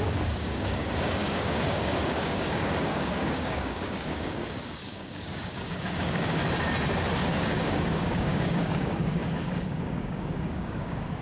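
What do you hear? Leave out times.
Freight cars rolling past close by, steel wheels rumbling and clattering on the rail.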